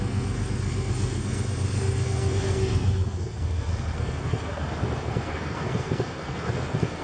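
Passenger train passing close by: a heavy low rumble for the first three seconds or so, then a lighter steady rolling noise as the silver coaches run past.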